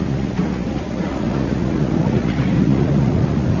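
Steady background noise, an even hiss with a low hum beneath it, with no distinct event standing out.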